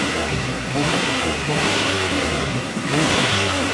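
Car's 16-valve engine revved by hand at the throttle under the hood, its pitch rising and falling several times as the throttle is opened and let go. This is done to richen the mixture and see whether the O2 sensor reads higher voltage.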